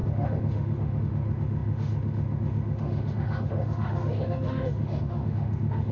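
Cummins ISL9 diesel engine of a 2011 NABI 40-SFW transit bus heard from inside the bus, running with a steady low drone at an even engine speed. Voices of people talking carry over it.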